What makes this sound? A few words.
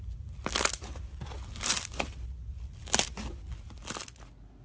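slime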